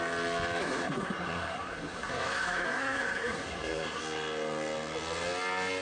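Engine and propeller of an aerobatic RC model airplane in flight, running steadily. Its pitch dips and rises several times as the throttle changes through the manoeuvres.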